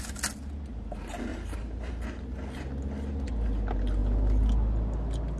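Crisp snack pieces bitten with a loud crunch at the start, then chewed, with small crackles running on. A low rumble swells around the middle and fades near the end.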